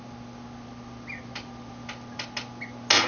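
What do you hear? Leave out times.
Duckling peeping: many short, high cheeps scattered through, with a few louder, rougher calls.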